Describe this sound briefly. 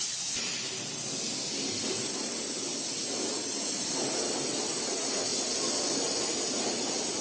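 CNC plasma cutting torch cutting steel plate.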